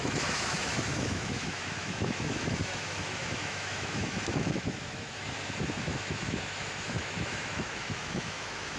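Wind buffeting the phone's microphone: a loud rushing hiss with irregular low thumps throughout.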